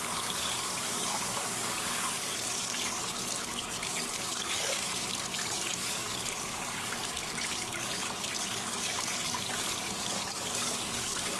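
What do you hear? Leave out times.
Water running steadily from a handheld shower head, spraying and splashing over a wet dog's coat and the bathtub as the dog is rinsed. The hiss holds even throughout.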